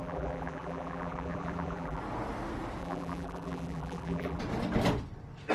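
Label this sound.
train door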